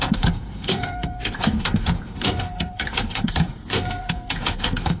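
Air Arms S410 carbine PCP air rifle being cocked with its side lever and dry-fired again and again to empty the air from its reservoir. A sharp shot click comes about every one and a half seconds, with lighter lever clicks in between.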